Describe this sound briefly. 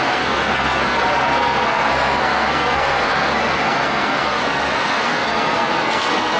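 Airliner jet engines running steadily.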